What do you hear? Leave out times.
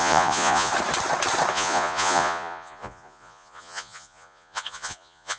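Gunfire.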